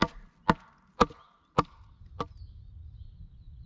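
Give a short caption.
Hatchet chopping into a thin standing tree trunk.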